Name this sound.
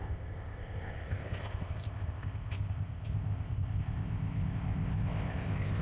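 motorcycle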